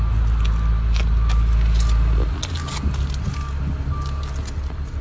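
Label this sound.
car engine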